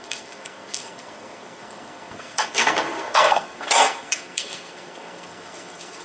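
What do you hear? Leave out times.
Light clicks and clatters of bamboo yakitori skewers being handled on a metal tray: two soft ticks early.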